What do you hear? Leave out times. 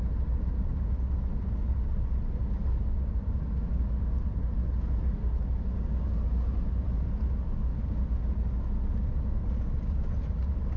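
Scania R440 truck's diesel engine running steadily under way, a deep even rumble with road noise.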